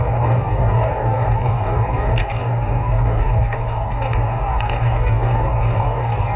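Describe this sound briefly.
Wind rushing over a handlebar-mounted GoPro Hero 4 on a moving bicycle, with tyre and road rumble carried up through the handlebars: a loud, steady, low rumble that never lets up.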